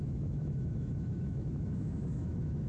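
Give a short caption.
Steady cabin noise of a Boeing 737-800 climbing after takeoff, heard from a window seat by the wing: a loud, even low rumble of its CFM56-7B turbofan engines and the airflow, with faint steady tones above it.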